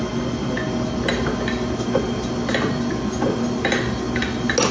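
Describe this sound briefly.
Surface grinder running and taking light passes across the four feet of an Erowa pallet to bring them coplanar.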